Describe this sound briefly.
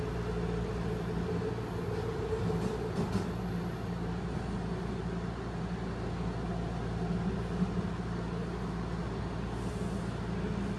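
Toronto Rocket subway train heard from inside the car while running through the tunnel.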